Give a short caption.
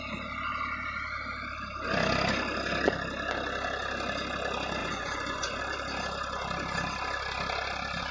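Eicher 333 tractor's diesel engine running steadily under load while driving a rotavator through dry soil.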